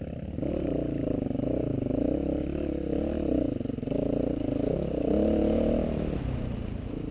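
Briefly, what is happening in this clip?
Off-road motorcycle engine, its revs rising and falling again and again as it is ridden over rough ground, with clatter and rattling on top.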